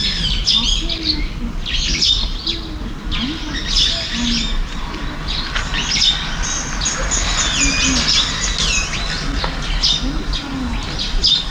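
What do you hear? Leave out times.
Small birds chirping and twittering in quick, overlapping high calls, with faint distant voices underneath.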